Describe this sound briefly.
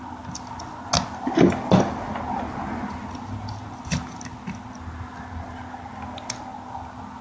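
A phone being set down on a wooden desk.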